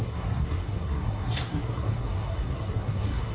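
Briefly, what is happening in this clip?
Passenger train coach rolling along, heard at its open doorway: a steady low rumble with three brief sharp clicks or squeaks.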